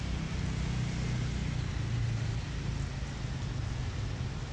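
Wind buffeting an action camera's microphone as a steady low rumble, over an even hiss of rain on wet pavement.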